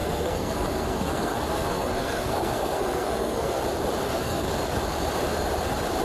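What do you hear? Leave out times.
Passenger train running along the track, heard from an open window: a steady rumble of steel wheels on the rails over a low hum.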